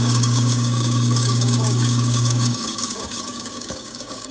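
Kitchen sink garbage disposal motor running with a loud steady hum, cutting off a little under three seconds in; a quieter rushing noise carries on after it.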